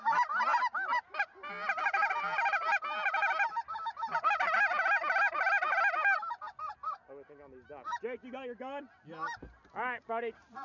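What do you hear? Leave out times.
A large flock of lesser Canada geese calling overhead, many high yelping honks overlapping.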